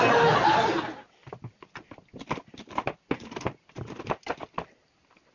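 A voice trails off about a second in. Then comes a run of quiet, irregular knife taps and clicks as an orange is sliced into pieces on a plastic cutting board.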